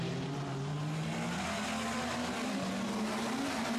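Tuff truck's engine running hard under load, its pitch climbing slowly with small dips, over a rough noisy roar.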